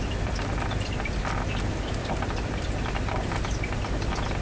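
Paperback book pages flicked through one after another by thumb: quiet, irregular paper flicks and rustles over a low steady hum.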